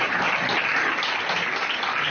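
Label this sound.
applause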